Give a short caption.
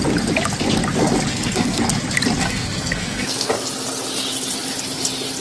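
Water running down a rain-gutter marble run and pouring into a tub.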